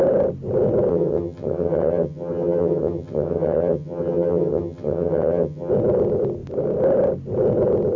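Bronchial (tracheal) breath sounds heard through a stethoscope: a loud, high-pitched, blowing sound on inspiration and expiration alike, the phases about equal in length with a short gap between them, repeating in a steady rhythm of about three blows every two seconds. Over the lung rather than the trachea, this sound is the sign of consolidation, the tracheobronchial sound carried through without losing its higher frequencies.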